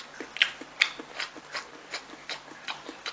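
A toddler chewing tangerine segments with his mouth open: a run of short, faint mouth clicks and smacks, several a second.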